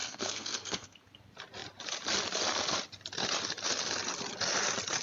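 Thin black plastic courier bag crinkling and crackling as scissors cut it open, going on and off with a short pause about a second in.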